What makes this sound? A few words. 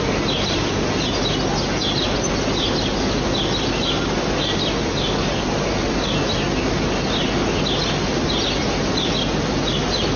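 bird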